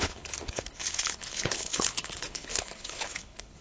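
Plastic wrappers of small chocolate-biscuit packets crinkling and tearing as they are ripped open by hand, with many short, irregular crackles and snaps.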